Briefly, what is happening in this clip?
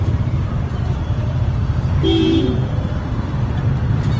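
Steady low rumble of street traffic.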